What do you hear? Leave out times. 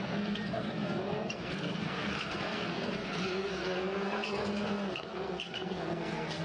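Rallycross cars racing on the circuit, their engines revving up and down through gear changes.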